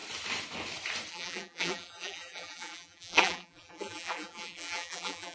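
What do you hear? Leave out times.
A tape-wrapped plastic parcel being cut with scissors and torn open by hand: irregular rustling, crinkling and tearing with many short sharp crackles.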